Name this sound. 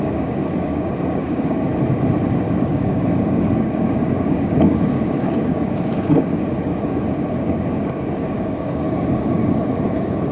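delivery truck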